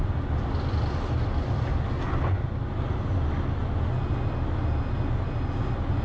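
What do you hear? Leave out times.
SFO AirTrain, a rubber-tyred Bombardier CX-100 automated people mover, running along its elevated guideway, heard from inside the car: a steady low rumble of tyres and drive, with two brief knocks.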